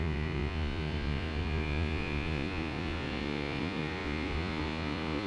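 Wind buffeting the microphone outdoors: a steady low rumble.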